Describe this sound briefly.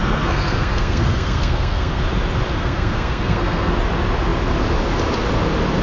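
Steady low rumble of riding a bicycle along a city street.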